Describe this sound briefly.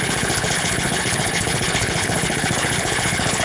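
Small gasoline engine of a Frontier OS23 portable band sawmill idling steadily, not cutting.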